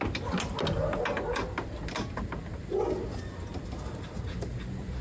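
A/C gauge hose and its quick coupler being handled and snapped onto the car's high-side service port: a series of light clicks and taps in the first two seconds.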